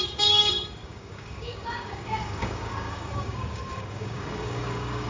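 A vehicle horn honks in a few quick blasts, stopping about half a second in, followed by a low steady traffic rumble.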